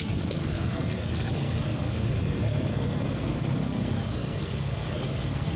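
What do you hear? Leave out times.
Steady low outdoor rumble with a thin, steady high-pitched whine above it and a few faint crackles.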